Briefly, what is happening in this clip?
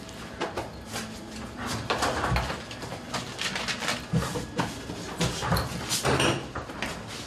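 Scattered knocks, clicks and rustles of someone handling things at a wooden shop counter.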